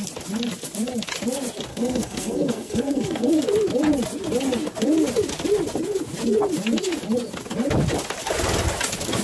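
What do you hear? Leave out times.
Young racing pigeons cooing in a loft.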